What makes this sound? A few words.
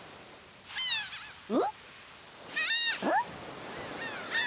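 gull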